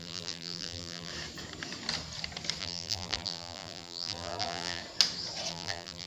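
Birds chirping faintly in short, repeated high chirps, with scattered light clicks and a couple of lower calls about four and a half seconds in.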